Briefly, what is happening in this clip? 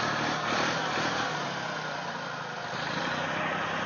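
Massey Ferguson tractor's diesel engine running continuously.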